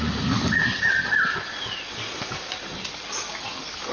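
Forest birds calling: a repeated short call of two notes stepping down in pitch, heard about a second in and again at the end, with a few brief higher chirps. A short low rumble sounds at the very start.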